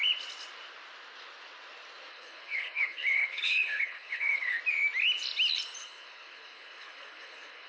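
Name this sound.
bird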